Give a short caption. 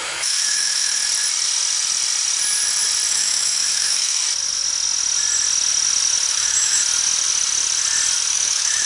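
A jigsaw cuts through a wooden strip.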